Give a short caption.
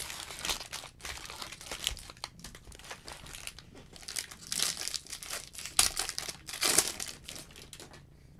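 Plastic wrapping of a trading card box and its packs crinkling and tearing as they are opened, in irregular bursts. A few sharp knocks come between them.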